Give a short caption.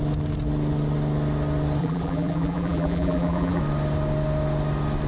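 Semi truck's diesel engine droning steadily at constant speed, with a steady low hum, over tyre and road noise.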